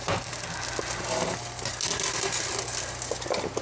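Metal pot and lid knocking and clinking on the stove as the pot is handled: one sharp knock near the start and a quick cluster of clinks around halfway, with a few lighter ticks later, over a steady low hum.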